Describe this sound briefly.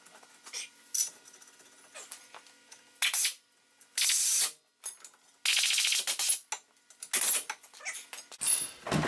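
Scattered metal clinks and knocks as a brake caliper is handled and fitted back over the rotor on a front wheel hub.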